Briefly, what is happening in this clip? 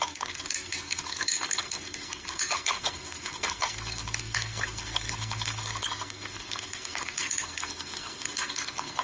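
Metal spoon whipping the first moka-pot coffee and sugar in a small drinking glass to work up a crema: a fast, uneven run of clinks and scrapes against the glass.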